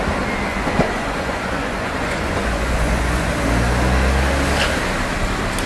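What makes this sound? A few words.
level crossing bell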